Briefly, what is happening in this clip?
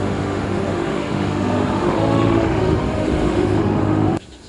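A Bombardier CRJ1000 regional jet's engines running as it comes in to land.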